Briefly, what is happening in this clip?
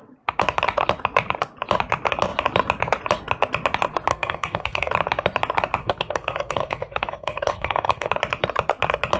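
Custom-modded Akko MOD 005 mechanical keyboard being typed on, with Krytox 205g0-lubed Jwick Ultimate Black linear switches, OEM keycaps, a tape mod, PE switch pads and extra case foam giving a deep thocky sound.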